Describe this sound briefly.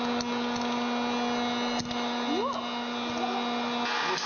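Electric hot-air popcorn popper running, its fan motor giving a steady whine over a rush of blown air.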